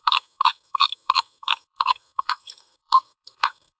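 A steady run of short, sharp clicks, about three a second, from computer input controls while a document is scrolled up on screen.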